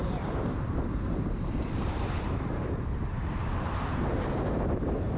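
Wind buffeting the microphone over the steady low rumble of a vehicle moving along a street.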